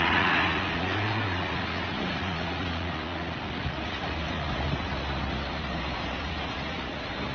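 A motor vehicle engine running steadily with a low hum over a constant rushing noise. The hum fades out near the end.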